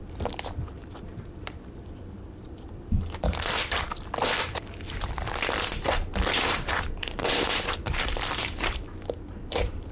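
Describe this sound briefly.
Slime being squeezed, poked and stretched by hand, giving dense runs of crackling clicks and pops with a couple of short pauses.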